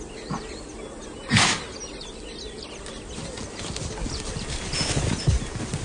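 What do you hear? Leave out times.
Young lions scuffling in dry grass.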